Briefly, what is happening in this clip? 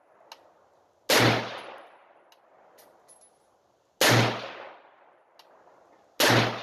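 Springfield Armory Saint Victor AR-15 rifle with a muzzle brake firing 5.56 mm reloads.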